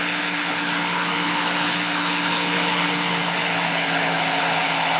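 V8 engine of a hot rod pulling tractor running hard at steady high revs while it drags the pulling sled down the track. The pitch holds nearly steady throughout.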